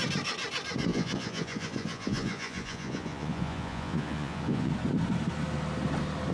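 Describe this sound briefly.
A Classic Mini's small four-cylinder petrol engine starting and running, with irregular knocks over a steady drone.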